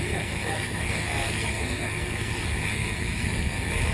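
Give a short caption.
Steady, muffled rumble and water noise of a small boat under way on open sea.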